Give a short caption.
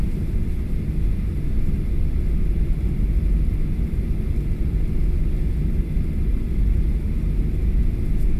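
Cabin noise inside a Boeing 737-800 taxiing after landing: a steady low rumble from the engines at low power and the airframe rolling over the taxiway.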